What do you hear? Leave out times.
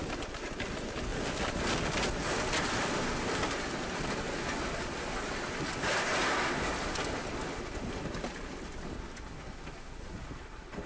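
Tornado winds with rain and hail lashing a stopped truck, heard from inside the cab: a loud rushing with countless quick hits of hail and debris on the body.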